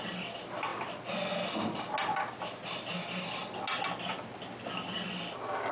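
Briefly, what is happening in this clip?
Small electric motors tilting a wooden labyrinth board, whirring in short repeated bursts, with a metal ball rolling and knocking against the wooden maze walls.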